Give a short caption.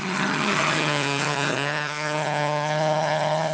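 Three rally cars, one after another, driving hard past on a gravel stage: engines held at high revs with pitch dips at gear changes and lifts, over a hiss of tyres on loose gravel. Each pass is cut off suddenly.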